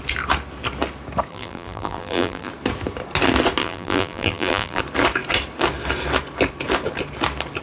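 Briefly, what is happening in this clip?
Close-miked biting and chewing of tanghulu, fruit coated in a hard candied-sugar shell.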